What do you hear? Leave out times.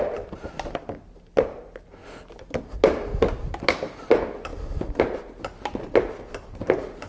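Hollow vinyl pergola purlins being nudged back one after another by hand.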